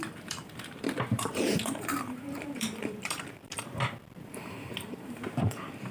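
Popcorn being crunched and chewed: a run of faint, crisp clicks and crunches at an uneven pace.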